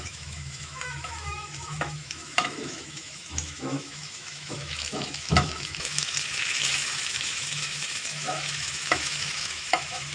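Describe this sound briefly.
Mung dal and colocasia-leaf patties (alu vadi) shallow-frying in oil in a nonstick pan.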